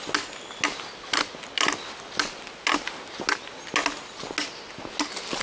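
Footsteps of a hiker walking uphill: sharp, even taps about two a second.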